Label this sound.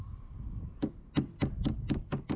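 mallet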